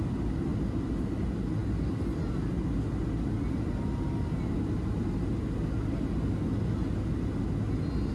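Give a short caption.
Steady low rumble of a Boeing 737-700 in flight, engine and airflow noise heard from inside the cabin, with a faint steady whine above it.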